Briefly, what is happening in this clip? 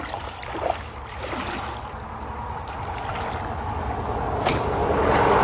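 Shallow creek water splashed by a thrown pole spear and wading legs.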